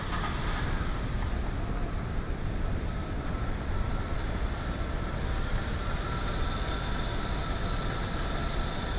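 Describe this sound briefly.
VW Mk2 Golf/Jetta engine running steadily.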